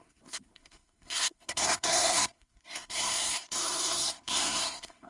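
Cordless drill-driver whirring in a run of short bursts with a steady motor whine, boring or driving a screw into chipboard.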